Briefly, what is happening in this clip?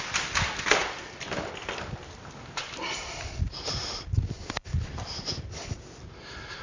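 Footsteps and scattered knocks and rustles from someone moving about and handling things, irregular and with no steady rhythm.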